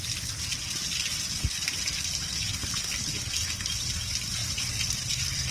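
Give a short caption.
Water from a garden hose running steadily over a metal gas grill, streaming down its lid and sides and splashing and dripping onto the concrete below.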